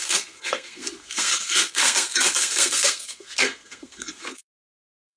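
Packaging being handled and torn open: an irregular run of crackles and rustles. It cuts off suddenly about three-quarters of the way through into dead silence.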